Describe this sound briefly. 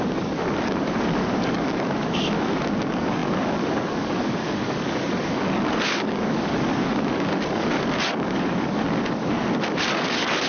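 Motorcycle riding along at speed: a steady engine drone under heavy wind buffeting on the microphone.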